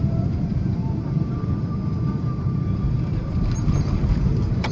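Cabin noise of a Boeing 777-300 during its landing run at high speed: a loud, steady low rumble of engines, airflow and runway. A faint steady whine runs under it, and there is one sharp click near the end.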